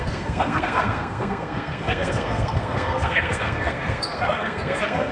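Many sneakered feet thudding and shuffling on a hardwood gym floor as a group of players walks and settles into a line, with indistinct voices in the hall.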